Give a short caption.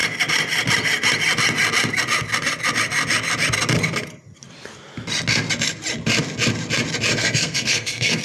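Jeweler's saw piercing thin sheet metal.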